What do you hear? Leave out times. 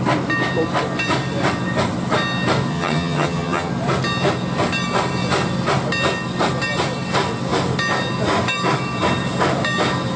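Santa Fe 3751, a Baldwin 4-8-4 steam locomotive, approaching and drifting in past the platform.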